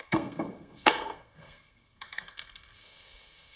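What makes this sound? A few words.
spray paint can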